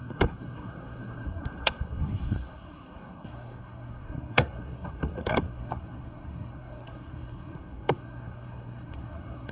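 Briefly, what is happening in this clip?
Plastic trim panels on a Suzuki Burgman 400 scooter being pressed and snapped back into place.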